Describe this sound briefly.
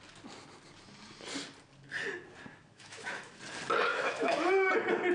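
A man retching and gagging into a plastic bag: several separate throaty heaves with belch-like sounds.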